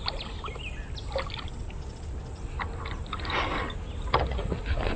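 Water splashing in brief, scattered bursts as a hooked carp is played on a float rod near the surface, with faint bird chirps in the first second or so.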